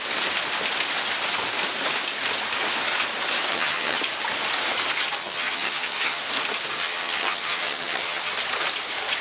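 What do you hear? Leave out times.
Hail and heavy rain pelting a patio, tables and a boat: a steady, dense patter of countless small impacts.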